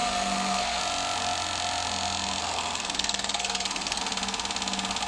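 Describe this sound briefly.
Prize wheel spinning, its pointer clicking against the pegs so fast that the ticks run together into a steady buzzing rattle.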